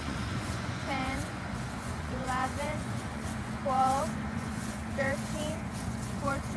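A woman softly counting her paces aloud, one short high word about every second, over a steady low rumble of road traffic.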